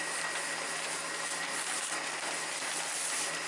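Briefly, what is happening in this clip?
Large paper shooting target rustling and crinkling in bursts as it is unfolded and handled, over a steady background hiss with a faint hum.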